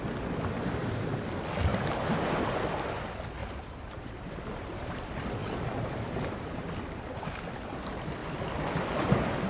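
Ocean waves washing in: a steady rush of surf that swells twice, about two seconds in and again near the end.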